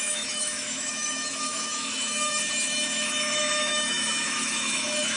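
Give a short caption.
Stenner band resaw running steadily, its powered feed rollers drawing a white oak board past the blade to resaw it from 4/4 stock down to 3/4 inch. The machine sound is steady, with a faint whine that comes and goes.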